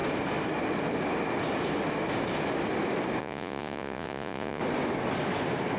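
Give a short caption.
Moscow 'Moskva' 81-765 metro train pulling out of the station and running away into the tunnel.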